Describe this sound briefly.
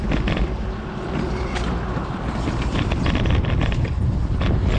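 Wind rushing over the microphone of a bicycle-mounted camera, mixed with a dense, continuous rattle and rumble from a fixed-gear bicycle rolling over brick pavers.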